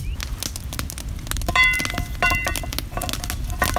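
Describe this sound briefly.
Log campfire burning.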